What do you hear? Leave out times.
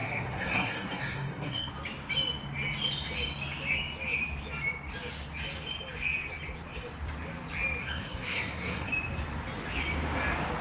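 Birds chirping: a continuous run of short, high chirps and calls, faint, over a low steady hum.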